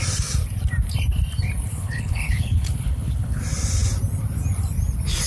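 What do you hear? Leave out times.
Birds chirping faintly over a steady low rumble of wind on the microphone, with three short scraping noises as a spoon scoops boiled duck egg and is put in the mouth.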